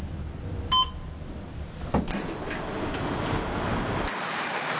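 Parking-garage elevator car travelling with a low hum; a single short chime sounds about a second in and a clunk about two seconds in. The hum cuts off abruptly near the end.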